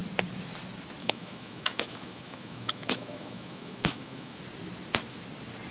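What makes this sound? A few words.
clicks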